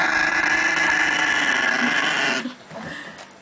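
Chihuahua growling continuously for nearly three seconds, then falling quiet: a food-guarding warning growl over a plate of pancakes. A short knock near the end.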